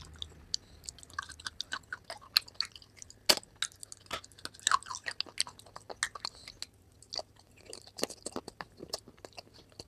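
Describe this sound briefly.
Close-miked crunching and chewing of brittle baked-clay pieces coated in a creamy paste.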